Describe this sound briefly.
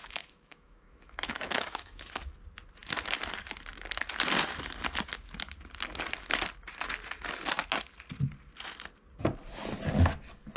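Paper lid of an instant yakisoba tray and small plastic seasoning packets crinkling and rustling as they are handled, in irregular bursts with short pauses.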